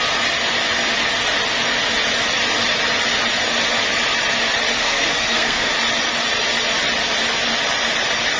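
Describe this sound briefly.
Band sawmill running steadily, its blade cutting lengthwise through an acacia log.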